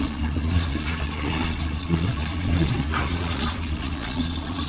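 Oslo T-bane metro train running along the track, a steady low rumble heard from inside the carriage.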